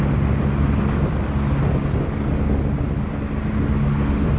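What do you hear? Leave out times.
Agusta A109S Grand twin-turbine helicopter lifting off and climbing away.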